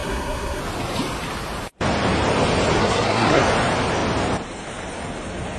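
Steady rushing noise of ocean waves and surf. It cuts out for an instant about one and a half seconds in, then comes back and drops quieter about three-quarters of the way through.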